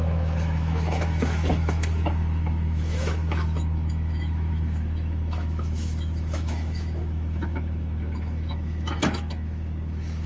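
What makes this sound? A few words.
car engine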